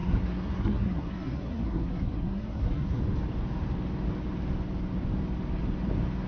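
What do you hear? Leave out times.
A sailboat's engine running steadily while motoring under way, with wind buffeting the microphone.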